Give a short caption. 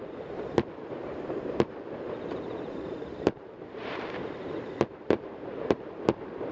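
Fireworks display.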